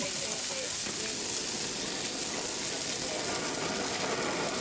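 Skewered meat sizzling in oil on a hot flat-top griddle, with a hand-held canister gas torch hissing as it flames the skewers.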